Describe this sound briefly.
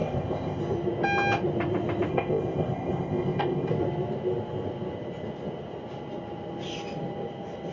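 London Overground electric multiple unit running over curved track and pointwork, heard from the driver's cab: steady running noise with long, slowly falling whining tones and scattered clicks of the wheels over rail joints and points.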